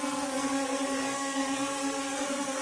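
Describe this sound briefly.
WLtoys XK X1 quadcopter hovering, its brushless motors and propellers making a steady buzzing hum with several even tones.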